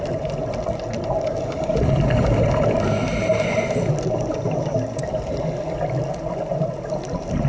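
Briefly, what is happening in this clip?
Scuba diver breathing through a regulator underwater.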